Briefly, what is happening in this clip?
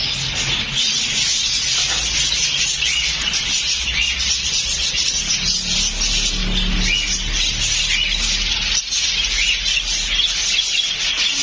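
A shopful of caged lovebirds chirping and chattering at once: a dense, unbroken chorus of high chirps with no pauses.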